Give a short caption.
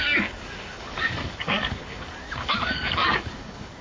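Przewalski's horses whinnying: about five separate quavering calls one after another.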